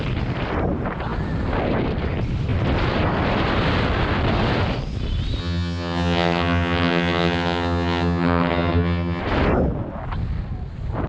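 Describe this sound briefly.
Heavy wind buffeting on an action camera's microphone from skiing fast downhill, mixed with skis running through soft snow.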